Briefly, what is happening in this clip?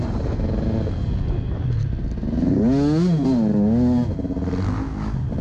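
Dirt bike engine being ridden hard off-road.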